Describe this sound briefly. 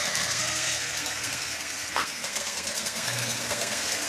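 Electric Lego train motors and wheels running along the track.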